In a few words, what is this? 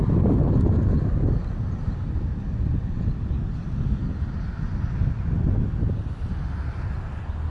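wind noise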